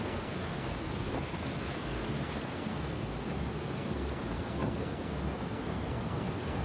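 Steady rush of falling water from an artificial waterfall, a constant even hiss with no breaks.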